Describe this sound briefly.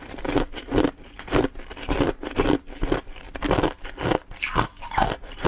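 Thin ice cubes being bitten and chewed: dense, rapid crunching and crackling of breaking ice, with no pause.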